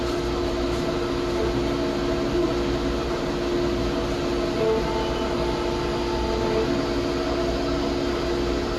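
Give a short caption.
Steady mechanical hum of workshop machinery running, with a few brief higher tones.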